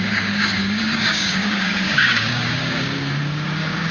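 A street car launching off the drag strip start line and accelerating away down the track. The engine's pitch climbs, drops about a second in, then climbs again.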